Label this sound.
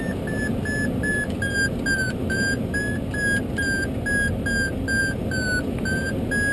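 variometer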